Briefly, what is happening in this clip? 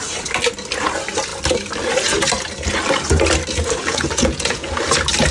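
Tap water running into a metal pot and splashing as raw katla fish pieces are rubbed and washed by hand.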